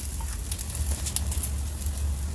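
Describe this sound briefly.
Paratha sizzling in oil in a non-stick frying pan as it is lifted with a spatula, over a low steady hum.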